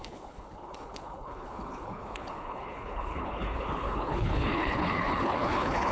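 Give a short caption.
A motor vehicle approaching and passing close by.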